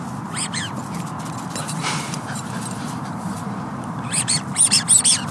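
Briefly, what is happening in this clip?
Small toy-sized Australian Shepherd giving short, high-pitched whines during fetch play.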